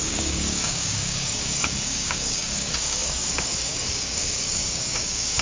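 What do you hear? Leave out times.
Kitchen knife slicing a carrot on a wooden chopping board: faint, irregular blade taps on the board, over a steady high hiss.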